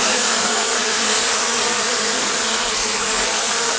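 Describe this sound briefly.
Many honeybees flying around the entrances of wooden hives, a dense, steady buzzing hum.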